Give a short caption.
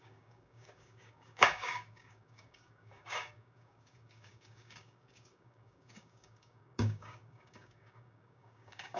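Kitchen knife slicing a large red chili on a plastic cutting board, each cut ending in a sharp knock on the board.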